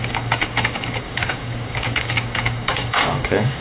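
Typing on a computer keyboard: irregular runs of quick keystrokes, then one louder stroke about three seconds in as the Enter key sends the command. A steady low hum lies underneath.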